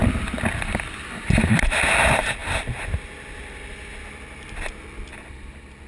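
Bumps and rubbing of an action camera being handled, loudest a little after a second in, then a steady low rumble of a boat under way on open water.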